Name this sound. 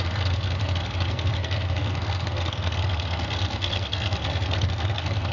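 tractor engine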